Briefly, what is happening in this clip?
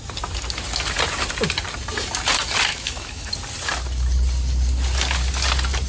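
Scattered light taps and clicks at irregular intervals.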